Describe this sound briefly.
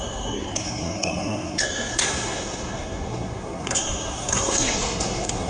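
Badminton rackets striking a shuttlecock in a doubles rally.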